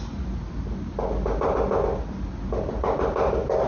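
Dry-erase marker drawing on a whiteboard: a run of short, separate strokes starting about a second in, as dashed lines are drawn.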